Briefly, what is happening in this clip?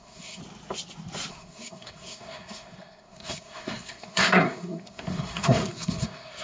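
Plastic air filter housing and intake hose being handled and pushed into place: scattered knocks and clicks.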